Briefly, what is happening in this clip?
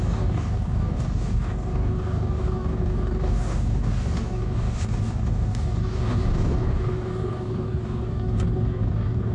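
Small fishing boat's outboard motor running at a steady speed, a constant droning hum.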